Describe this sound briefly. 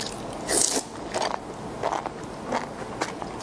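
Close-miked eating sounds: a person biting and chewing food taken from a spicy broth.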